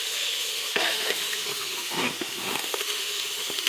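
Sliced onions frying in hot oil in a pressure cooker, a steady sizzle, with a spatula stirring them and knocking against the pot several times, sharpest about a second in. The onions are about half browned.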